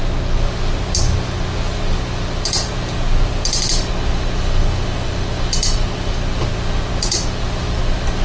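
Computer mouse button clicking: five separate clicks spread over several seconds, one of them a quick double-click near the middle, over a steady low hum.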